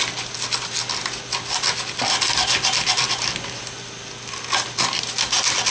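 Sandpaper scratching back and forth on a metal contact in a 1964 Voxson Zephyr 4 transistor radio, in irregular short strokes with a brief pause a little past the middle. The contact is being sanded to clean it because it makes a faulty, intermittent connection.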